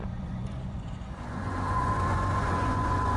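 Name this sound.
engine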